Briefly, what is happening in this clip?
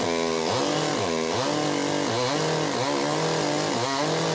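Two-stroke gasoline chainsaw cutting into a standing tree trunk to fell it. The engine is revved up and down several times.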